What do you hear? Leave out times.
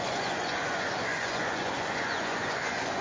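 Diesel multiple unit (power set) train rolling slowly through pointwork with a steady rumble of wheels and engine. Birds call repeatedly over it.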